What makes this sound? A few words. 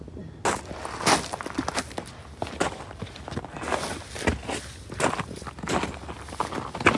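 footsteps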